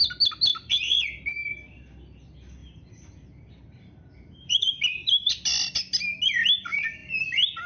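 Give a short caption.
Oriental magpie-robin of the black-breasted form (kacer dada hitam) singing.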